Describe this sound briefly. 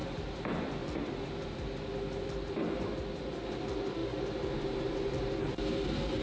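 Steady hum of workshop dust-extraction machinery running.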